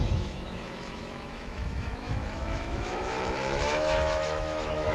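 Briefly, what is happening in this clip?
Twin four-stroke ASP model engines of a radio-controlled P-38 Lightning in flight, a steady buzzing drone.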